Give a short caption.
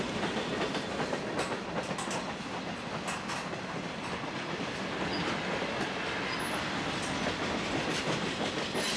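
Freight cars rolling past close by: a steady rumble of steel wheels on rail, full of rapid clicking and clatter, with high-pitched wheel squeal coming and going as the cars take the curve.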